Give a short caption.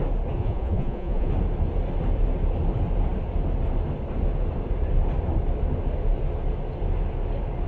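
Passenger train running along the track, heard from inside the carriage: a steady low rumble of the wheels with occasional clicks.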